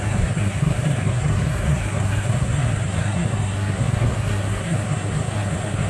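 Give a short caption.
Excavator's diesel engine running steadily, heard from inside the cab as an even low hum.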